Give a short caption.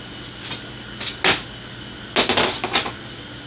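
Handling a plastic storage bin and the bagged sawdust blocks inside it.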